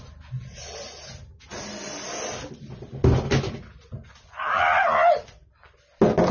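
Beyblade spinning tops scraping and knocking in a clear plastic stadium: irregular hissing scrapes, a sharp knock about three seconds in, and another loud knock near the end.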